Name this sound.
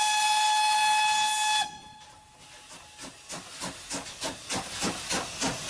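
steam locomotive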